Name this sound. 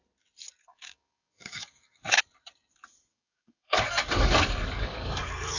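car engine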